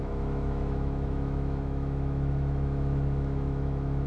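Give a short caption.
Rally car engine heard from inside the cockpit. The revs are blipped up and down.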